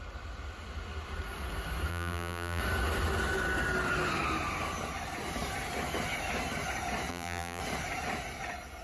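Amtrak ACS-64 electric locomotive and its Amfleet passenger coaches passing at speed. The rush of the train builds to its loudest as the locomotive goes by about three and a half seconds in, with a whine that drops in pitch. The steady rolling of the coaches follows and fades near the end.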